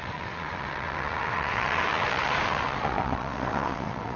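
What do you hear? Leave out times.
A car passing by.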